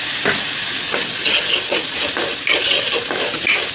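Thick masala paste frying in a kadai, with a steady sizzling hiss, while a wooden spatula stirs and scrapes it in short, irregular strokes against the pan.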